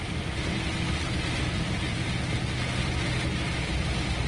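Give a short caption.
A truck driving along a road: steady engine hum with continuous tyre and road noise.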